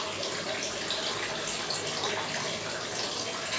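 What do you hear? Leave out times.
Small water fountain splashing and trickling into a shallow pond: steady running water with many small drips and splashes.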